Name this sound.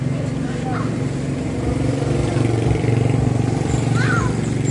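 car engine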